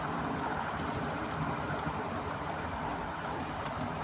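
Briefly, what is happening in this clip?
7¼-inch gauge miniature railway train running steadily, its steel wheels rumbling and clattering along the track, heard from the passenger cars behind a live-steam Britannia locomotive.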